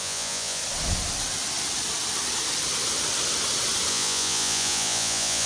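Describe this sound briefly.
Steady rush of a waterfall's cascading water.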